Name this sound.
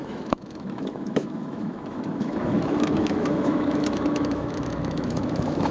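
boat engine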